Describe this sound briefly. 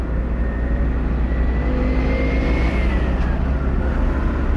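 Car engine and road noise heard from inside the cabin while driving: a steady low drone.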